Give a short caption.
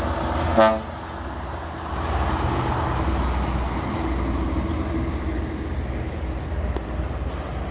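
Heavy diesel truck engine running steadily under load, a strong low rumble.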